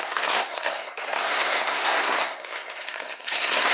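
Black plastic postal mailer crinkling as it is opened by hand, with a clear plastic bag of contents slid out of it: an uneven run of plastic rustling and crackling.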